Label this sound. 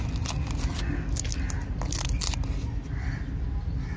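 candy wrapper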